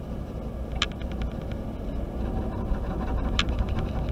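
Ballpoint pen scratching on paper in quick, short hatching strokes. It comes in two bursts, about a second in and again at about three and a half seconds, each opening with a sharp tick as the pen hits the paper, over a steady low hum.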